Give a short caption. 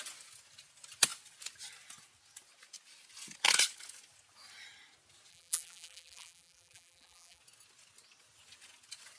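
Sparse clicks, taps and knocks.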